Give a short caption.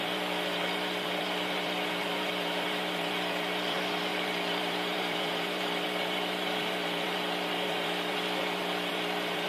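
Steady hum of a small motor: several fixed tones over a soft hiss that never changes.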